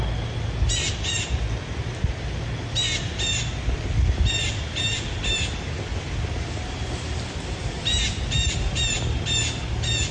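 A bird calling from the trees in short, harsh, repeated calls, coming in bursts of two, two, three and then five. A steady low rumble runs underneath.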